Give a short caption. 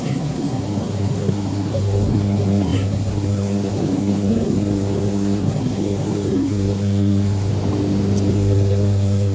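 Distant engine drone: a low, steady hum.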